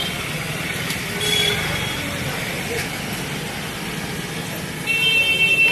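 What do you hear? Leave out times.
Busy street ambience: a steady wash of traffic with vehicle horns tooting several times.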